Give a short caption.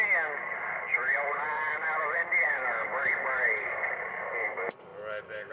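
Voices coming over a CB radio, thin-sounding and hard to make out.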